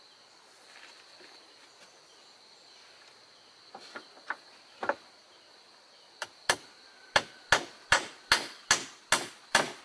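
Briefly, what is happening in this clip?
A hand tool striking wood in sharp blows that come in bursts.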